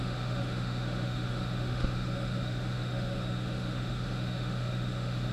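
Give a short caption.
Cabin sound of a single-engine high-wing light aircraft in cruise: the piston engine and propeller drone steadily with airflow noise.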